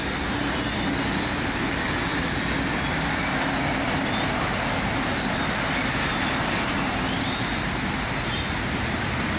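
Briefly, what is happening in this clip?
Small Turbo Tech Star toy drone in flight: its motors and propellers give a high whine whose pitch wavers up and down, over steady background noise.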